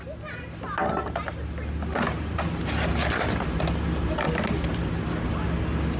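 Several sharp knocks and clanks about a second apart as old metal edging and loose brick are worked free, over a low rumble that slowly grows louder.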